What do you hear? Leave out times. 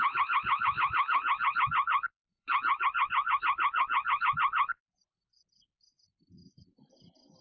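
Reolink RLC-830A security camera's built-in siren going off through its speaker.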